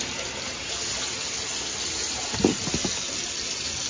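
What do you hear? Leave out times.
Kitchen tap turned on and running steadily into the sink. A few sharp knocks sound against it now and then.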